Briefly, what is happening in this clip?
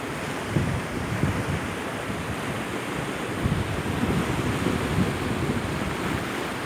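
Sea surf washing over a rocky shore, a steady rushing wash, with wind gusting on the microphone.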